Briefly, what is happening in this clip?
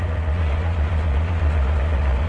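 Diesel engine of a GMCU-15 diesel-electric locomotive running close by: a loud, steady, deep throb.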